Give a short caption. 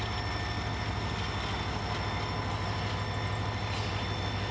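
Diesel freight train running past with a steady low rumble and thin, steady squealing tones from the wheels.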